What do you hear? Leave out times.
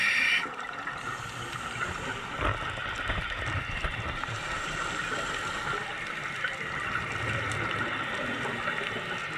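Underwater ambience from a scuba dive: a steady hiss and low rumble of water against the camera.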